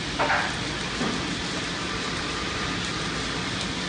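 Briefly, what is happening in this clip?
Hanna-Sherman car wash tunnel running: its spinning foam wraparound brushes and water make a steady wash of noise.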